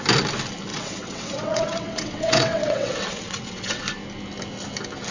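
Metal spatula scraping and tapping on a flat iron tawa as a pakora patty fries in a little oil: a few sharp scrapes over a faint crackle.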